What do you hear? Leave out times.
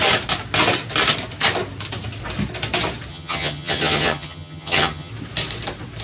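Kittens' paws and claws tapping and scratching on wall-mounted cat shelves and steps as they climb: faint, irregular scratches and light taps.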